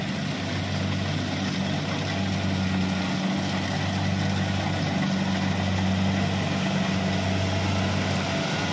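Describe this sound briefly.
Kubota DC-70 Pro combine harvester running steadily while it cuts and threshes rice: a loud, constant low diesel drone with mechanical rattle over it.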